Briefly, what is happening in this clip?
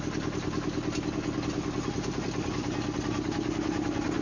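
An engine running steadily, with a fast, even pulsing beat.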